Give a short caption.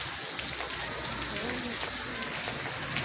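Steady rain falling on a flooded street, a constant hiss dotted with many small drop ticks.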